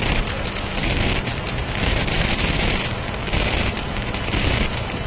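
Steady hiss and faint crackle of recording noise from the lecture microphone, with no speech. The upper hiss swells and fades about once a second.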